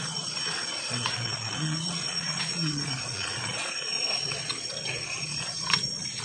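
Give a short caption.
Steady high-pitched insect drone from the riverside forest over a faint low wavering hum.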